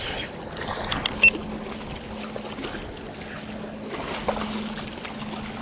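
Water lapping against a small fishing boat with light wind on the microphone. A steady low hum comes in about a second in and holds, and a few sharp clicks stand out.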